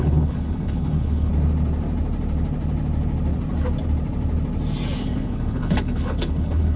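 Truck engine idling steadily, a low hum heard from inside the cab. A brief hiss comes about four and a half seconds in, and a few sharp clicks follow near the end, the last one the loudest.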